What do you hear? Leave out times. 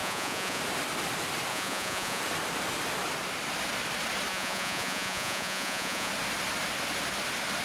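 Floodwater pouring through a sluice into the River Nene: a loud, steady rush of churning white water.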